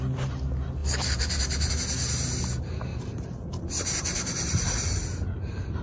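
American Pit Bull Terrier puppy panting rapidly after running, in two spells of about a second and a half each.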